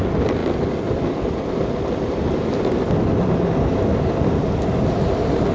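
Skateboard wheels rolling on pavement, a steady rumble mixed with wind buffeting the microphone while riding.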